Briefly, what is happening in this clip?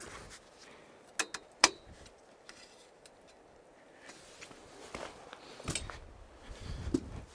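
Metal frame of a heavy-duty camp stretcher being handled: scattered sharp clicks and knocks with some scraping as anti-sway bars are fitted to its legs, and a couple of duller thumps as the frame is set down and shifted.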